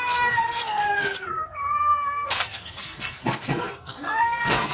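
Cats in a standoff yowling: long, drawn-out, wavering cries. A sudden harsh burst comes about halfway through, and another rising yowl near the end.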